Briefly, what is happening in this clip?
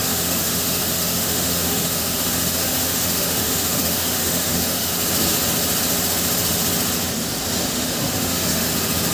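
A bus's diesel engine running steadily at road speed, heard from inside the cab, with a steady hum over road and wind noise.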